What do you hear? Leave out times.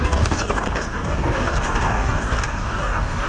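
Wind rushing over the microphone while a downhill mountain bike rattles and clatters over rough trail at speed, with many short knocks from the chain and frame.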